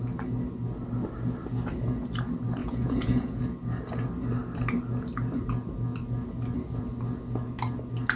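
Close-up mouth sounds of a person biting and chewing a piece of taro fudge: small, irregular clicks and smacks scattered throughout, over a steady low hum.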